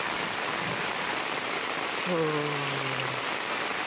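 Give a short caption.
Heavy rain pouring steadily onto a flooded lane.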